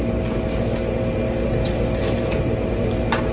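Cooked shrimp being cracked and peeled by hand, a few short sharp shell cracks with soft wet squishing between them, over a steady hum.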